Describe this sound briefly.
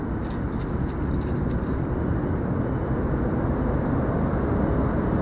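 Steady low rumbling background noise with faint wavering hums and no clear single source.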